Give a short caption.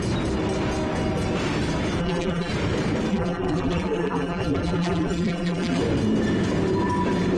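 Freight cars (tank cars and covered hoppers) rolling through a grade crossing, wheels clattering over the rails, while the crossing's Safetran hybrid bells ring steadily.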